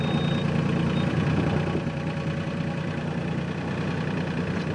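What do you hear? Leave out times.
New Holland Workmaster 25 compact tractor's diesel engine running steadily while the tractor is moved and its front loader raised.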